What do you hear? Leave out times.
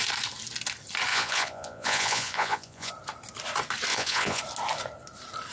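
Disposable aluminium foil pan crinkling in short, irregular bursts as hands toss and mix sugar-coated chicken cubes in it.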